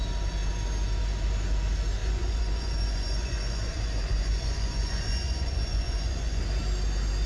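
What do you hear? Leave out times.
Freight train rolling past close by: a steady rumble of steel wheels on rail, with high-pitched wheel squeal that comes and goes.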